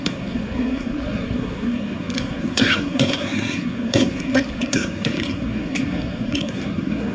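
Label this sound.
eating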